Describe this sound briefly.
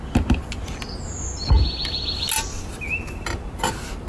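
Cordless drill driving a screw with a washer into a thin sheet-metal plate.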